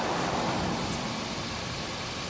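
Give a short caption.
A car passing on the street.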